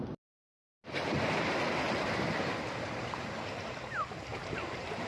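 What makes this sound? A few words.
ocean waves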